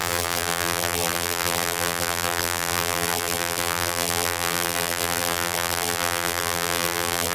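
Small mountain waterfall: water cascading over boulders in a rocky stream, a steady, even rush.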